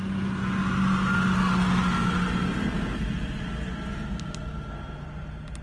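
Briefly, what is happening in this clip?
A road vehicle passing close by, heard from inside a car.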